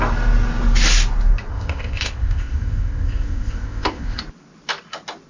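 Scattered clicks and knocks of a Mavic Starfish SSC crankset being handled and fitted onto a bicycle bottom bracket spindle, with a brief rustle about half a second in. A low background rumble stops suddenly near the end.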